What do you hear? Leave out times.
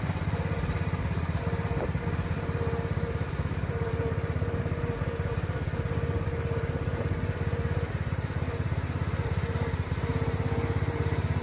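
Small engine of a Gould Safari Jeep ride car running steadily as the car drives slowly along its guide track.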